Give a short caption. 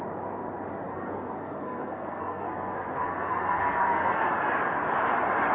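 Air Transat Airbus A330 jet engines during landing.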